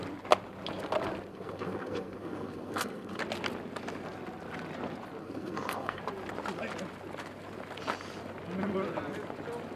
Rotterdam Marathon 2012, right after provision post. Directional mic pointing at the feet of the runners.
Charlois, The Netherlands, 15 April